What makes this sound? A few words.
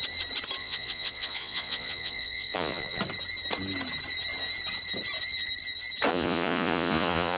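explosion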